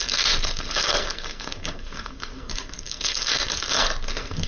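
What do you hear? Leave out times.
Foil trading-card packs, 2018-19 Panini Prizm retail, being torn open by hand. The wrappers crinkle throughout.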